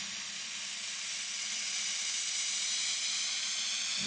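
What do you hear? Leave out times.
GWR King class four-cylinder 4-6-0 No. 6023 venting steam.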